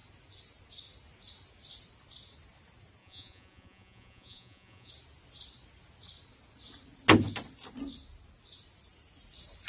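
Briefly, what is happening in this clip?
Steady, high-pitched insect chorus.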